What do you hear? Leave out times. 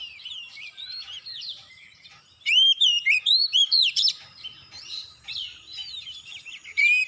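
Oriental magpie-robin singing.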